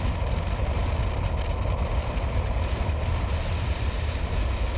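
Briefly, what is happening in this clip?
Freefall wind rushing past the skydivers and buffeting the microphone: a loud, steady roar with a heavy low rumble.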